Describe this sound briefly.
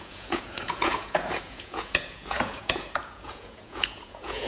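Chopsticks and a metal ladle clinking and scraping against a pot and dishes at a meal.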